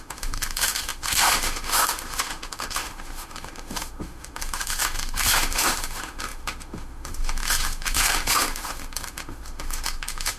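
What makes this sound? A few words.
card pack wrapper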